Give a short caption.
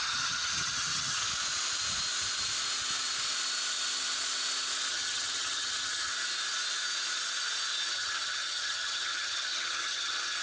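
Angle grinder trimming a brick: a steady high motor whine over a grinding hiss.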